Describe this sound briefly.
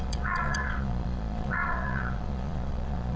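Computer mouse and keyboard clicks over a steady low hum.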